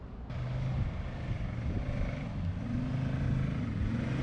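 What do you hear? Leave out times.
Four-wheel-drive engines pulling up a soft sand track, running steadily under load with tyre and wind noise.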